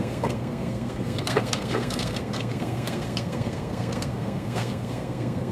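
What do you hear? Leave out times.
Interior running noise of an N700 series Shinkansen car: a steady low rumble with irregular sharp clicks and clacks from the wheels on the track.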